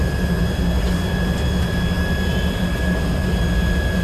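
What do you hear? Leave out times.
Steady machinery drone with a constant high-pitched whine running over it, from equipment around an elevator control cabinet.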